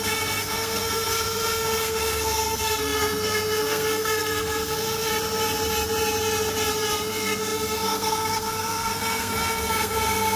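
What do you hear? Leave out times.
Router motors on a multi-head CNC wood router running at high speed while the bits carve relief patterns into wooden panels: a loud, steady high whine over a constant hiss, the pitch wavering slightly now and then.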